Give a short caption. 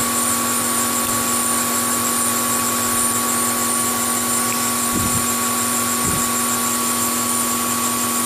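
Steady electrical hum with a constant low tone and a thinner higher one, and a few soft low thumps.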